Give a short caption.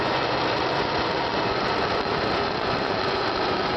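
Sport motorcycle riding at highway speed, its engine holding a steady note under a loud rush of wind over the microphone.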